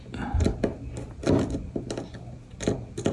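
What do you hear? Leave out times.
Light, irregular clicks and taps of a small T8 Torx driver turning a body screw into a Demko AD20 folding knife's handle scale.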